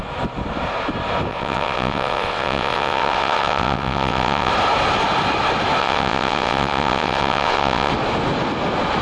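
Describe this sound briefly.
A Green Cargo Rc4 electric locomotive and its long container freight train running past at a distance.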